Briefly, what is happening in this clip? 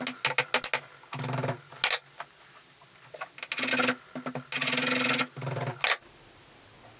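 Hand work at a steel bench vise as galvanised steel wire is straightened: scraping and rattling of metal.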